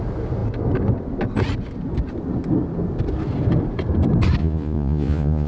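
Low rumbling noise with scattered short, sharp clicks as hands work plastic brackets and a wire harness loose from a boat's carpeted sidewall.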